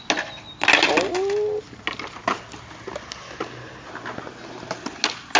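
Skateboard clacks and knocks on concrete: a loud impact about half a second in, with a brief pitched cry right after it, then scattered lighter clicks of boards and wheels.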